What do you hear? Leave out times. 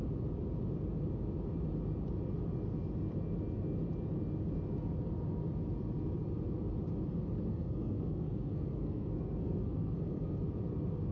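Steady, low rumble of an Airbus A320 in flight, heard inside the passenger cabin near the wing: engine and airflow noise.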